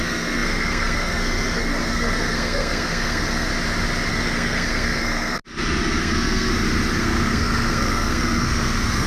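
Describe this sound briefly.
High-pressure washer lances spraying water onto a truck's tarpaulin curtain side, a loud steady hiss over a low pump hum.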